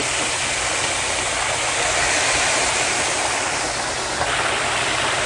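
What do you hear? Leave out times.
Marinated pork ribs frying in a pan of hot oil.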